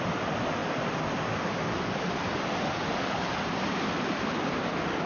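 Steady rushing of a fast-flowing mountain river, a loud, even roar of water.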